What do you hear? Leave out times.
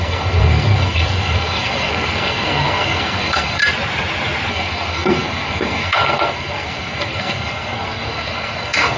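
Chicken pieces sizzling in a wok with soy sauce, a steady hiss, while a metal spatula stirs them. The spatula clinks and scrapes against the wok in irregular strokes.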